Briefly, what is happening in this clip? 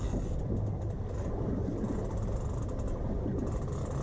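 Loud, steady low rumble of wind and motor noise from a fishing boat under way, picked up by an action camera's microphone.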